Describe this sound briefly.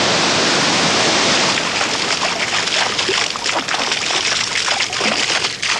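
River water rushing over rapids, a steady rush.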